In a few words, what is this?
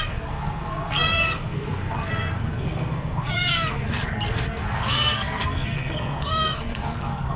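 cat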